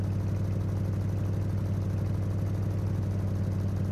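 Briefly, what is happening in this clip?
1966 Plymouth Barracuda's 318 two-barrel V8 idling while it warms up after a cold start.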